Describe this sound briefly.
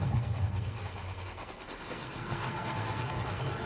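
A Polychromos coloured pencil scratching across sketchbook paper as it shades, over a steady low rumble of train-ride ambience.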